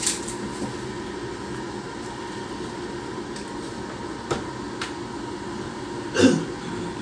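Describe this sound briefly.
Handling of an iPhone 12 Pro Max and its box: a few light clicks and taps.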